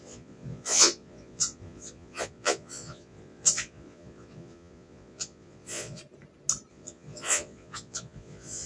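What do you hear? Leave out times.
Close-up eating sounds: irregular sharp clicks of snail shells being handled and picked apart by hand, mixed with chewing.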